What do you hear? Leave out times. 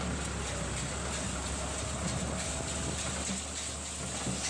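New Holland T55 tractor's diesel engine running steadily under load, driving a working Massey 20 small square baler as it picks up rice straw.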